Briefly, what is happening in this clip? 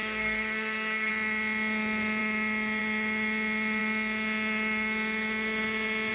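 Thunder Tiger Raptor 30 nitro RC helicopter's two-stroke glow engine and rotor head running steadily as it hovers a foot or two off the grass, giving a loud, high, even whine that holds one pitch throughout.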